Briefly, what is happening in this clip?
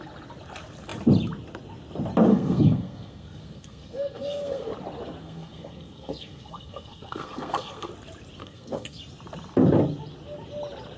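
Birds calling at dawn.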